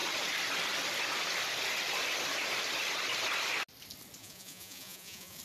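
Hail and rain pelting down as a loud, dense hiss. About three and a half seconds in it drops to a quieter patter of separate hits.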